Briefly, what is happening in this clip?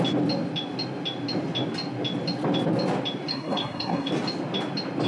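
JR Kyushu 817 series electric multiple unit running, heard from inside the car: a steady rumble.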